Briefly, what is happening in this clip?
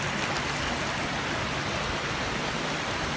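Steady rush of running water.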